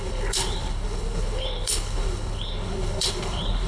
Genappe, Belgique - Electrical fence
During a walk in Genappe, I noticed a small problem in an electrical fence. A short circuit makes tac tac tac...